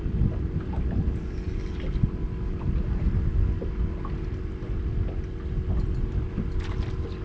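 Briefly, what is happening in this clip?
Wind buffeting the microphone on an open boat, a gusting low rumble over a steady low hum, with a few sharp clicks and knocks.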